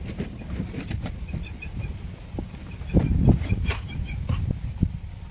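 Trowel taps and scrapes of cement rendering work on a concrete drain wall: scattered short knocks, with a louder clatter a little after halfway.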